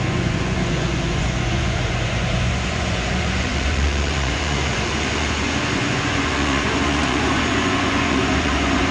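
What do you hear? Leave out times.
Diesel engine of an APSRTC state transport bus running under load as it climbs a steep mountain road, a steady low drone.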